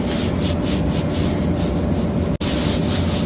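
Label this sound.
hand rubbing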